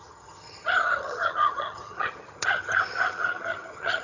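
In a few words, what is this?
dog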